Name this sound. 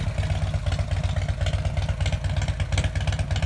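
motorcycle engine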